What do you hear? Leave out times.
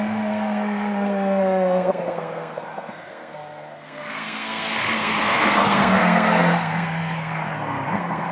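Racing car engine at full throttle on a hill-climb course.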